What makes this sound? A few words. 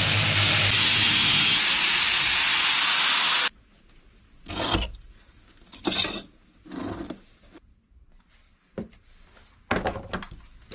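power tool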